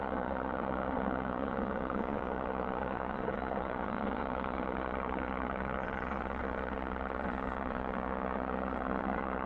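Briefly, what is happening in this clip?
Bell 412 helicopter's rotors and turbine engines, a steady drone with a low hum that gently swells and eases in loudness.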